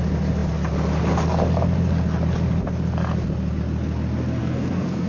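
Rock crawler's engine running steadily at low revs as the buggy crawls over boulders.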